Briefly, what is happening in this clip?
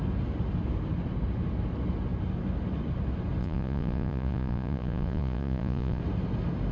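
Steady road noise of a car travelling at highway speed: a low rumble of tyres and engine.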